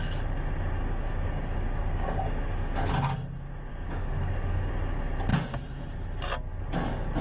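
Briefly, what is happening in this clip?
Bobcat E42 mini excavator's diesel engine running steadily under load as its bucket pulls on a bent steel food plot drag. Several sharp creaks and cracks of the drag's metal straining and bending.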